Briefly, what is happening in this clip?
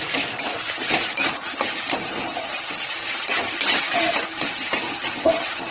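Tomatoes with ginger and green chili pastes sizzling in hot oil in a metal kadai while a metal spatula stirs them, scraping and clinking against the pan.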